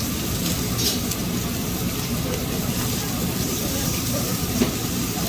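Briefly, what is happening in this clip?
A steady low rumble of street background noise, with a couple of light clicks from metal tongs turning fish on a briquette-fired grill grate.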